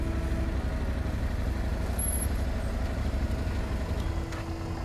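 Yamaha Ténéré 700's parallel-twin engine running at low revs while the bike rolls slowly forward, a steady low rumble that eases off about four and a half seconds in.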